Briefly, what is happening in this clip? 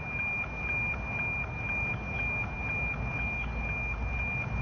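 NOAA 19 weather satellite's APT image signal, received on 137.1 MHz and demodulated by an SDR receiver.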